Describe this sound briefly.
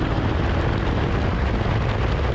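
Lincoln Town Car drag car's engine at full throttle on a drag-strip pass, its pitch climbing and holding through the gears, heard again from several angles.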